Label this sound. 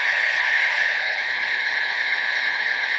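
RC bulldozer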